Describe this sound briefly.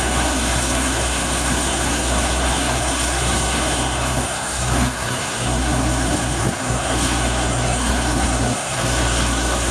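Isuzu Trooper's 4JX1 four-cylinder turbodiesel engine running steadily.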